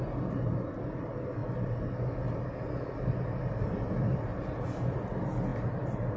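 Steady engine and road noise inside a moving Toyota car's cabin, a low, even rumble.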